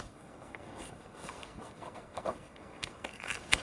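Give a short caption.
Metal foil tape crinkling and crackling as it is handled and pressed down by hand, in irregular bursts with sharp clicks.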